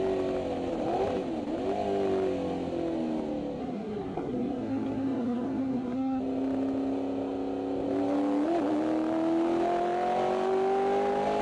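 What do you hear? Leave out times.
Ford 289 Windsor V8 race engine heard from inside the Mustang's cabin, revving up hard through the gears on the straights and dropping to a low, steady drone through corners. It gives quick throttle blips on downshifts a few times.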